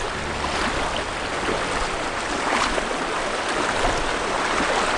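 River water flowing, a steady rushing with a few faint small splashes.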